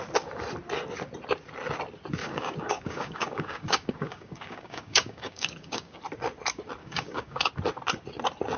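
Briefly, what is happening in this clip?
A person eating close to the microphone: crunchy bites and chewing, with many quick mouth clicks throughout.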